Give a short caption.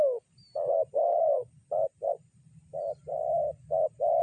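Spotted doves cooing.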